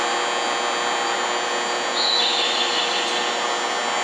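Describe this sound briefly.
Steady electrical hum and whine of a standing Nagoya subway 2000 series train at the platform.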